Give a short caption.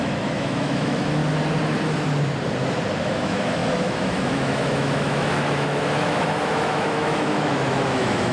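Heavy diesel engines of a Hitachi EX8000 mining excavator running hard, a steady drone with surges of noise.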